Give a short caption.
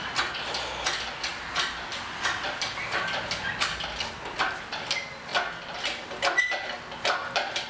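A rapid, irregular run of metal clinks and knocks from hand tools on steel engine parts.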